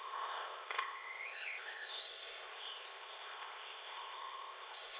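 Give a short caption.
White-capped redstart (white-capped water redstart) calling.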